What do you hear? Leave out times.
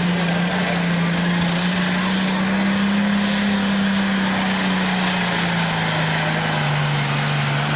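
Super stock pulling tractor's diesel engine running wide open under the load of the pulling sled, a loud steady drone.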